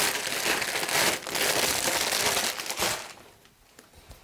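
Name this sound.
plastic wrap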